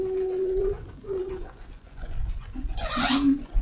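A voice holding long, steady low notes, with a short hiss about three seconds in.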